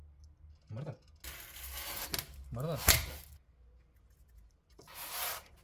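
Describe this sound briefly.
Screwdriver scraping and prying against a rusty brake pad and caliper, levering the pad to force the caliper piston back: several rasping scrapes.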